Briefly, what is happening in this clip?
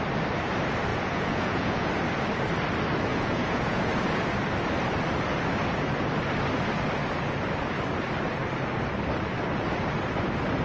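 Steady rush of wind on the microphone of a camera on a moving motorcycle at road speed. It is an even noise with no clear engine note standing out.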